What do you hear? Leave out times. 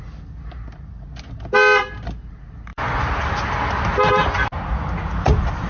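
Car horns of several different cars being tapped in turn: short honks, singly and in quick doubles and triples, about twenty in all, each cut off sharply, over a low background rumble.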